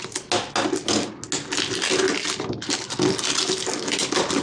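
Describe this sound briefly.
Plastic shrink wrap being cut and peeled off a cardboard CPU retail box, crackling and crinkling with many quick irregular clicks.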